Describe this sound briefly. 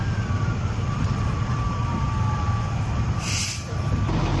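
Fire trucks' diesel engines idling with a steady low rumble, changing abruptly at several cuts.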